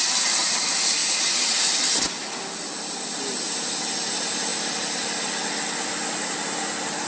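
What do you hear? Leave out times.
OMNI 1215 CNC plasma table humming steadily.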